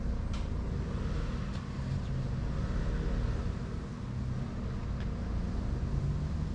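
Steady low rumble of road traffic, with a few faint clicks.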